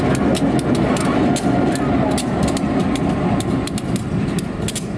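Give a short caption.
EMD SD9 diesel locomotive with a 16-cylinder 567 engine running as it passes close by, giving a steady rumble. Its train rattles and clicks sharply over the rails.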